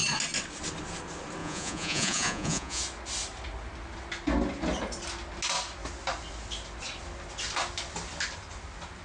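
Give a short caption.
Dishes and cutlery clattering in a stainless-steel sink, with scattered knocks and a brief squeak.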